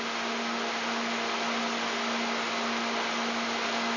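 Steady machine noise: a motor running without change, a constant low hum under an even hiss.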